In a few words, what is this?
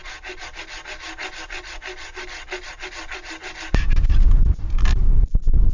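hand saw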